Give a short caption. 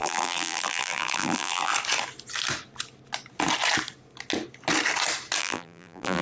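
Trading card pack wrappers being torn open and crinkled, in two long stretches of crackling with scattered short clicks and taps between them.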